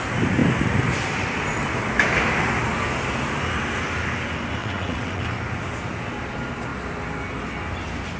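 Road traffic from an adjacent street: a vehicle's low rumble, loudest at first and slowly fading, with a brief hiss about two seconds in.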